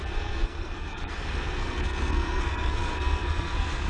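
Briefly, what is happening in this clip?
Rental kart's Honda engine heard onboard at racing speed, its pitch slowly rising and falling as the throttle is worked, over a heavy low rumble of wind on the microphone.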